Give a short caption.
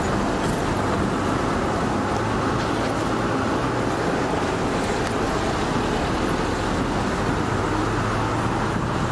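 Steady road traffic and engine noise from moving vehicles, with a low engine hum that shifts in pitch now and then.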